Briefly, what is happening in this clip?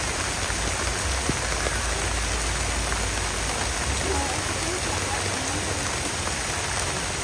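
Heavy downpour of rain, a steady even hiss, with a few sharp taps here and there.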